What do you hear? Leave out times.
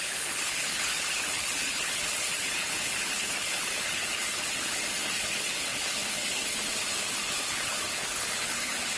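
Large horizontal band sawmill running, its blade cutting through a big log with a steady high-pitched hiss.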